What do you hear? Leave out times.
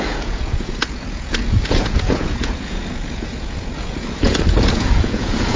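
Commencal Meta Trail 29 mountain bike rolling down a rocky trail: tyres on rock and gravel, with rattling and sharp knocks from the bike.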